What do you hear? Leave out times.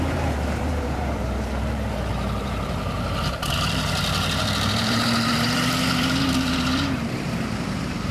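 Replica Sd.Kfz.231 eight-wheeled armoured car's engine running as it drives close past.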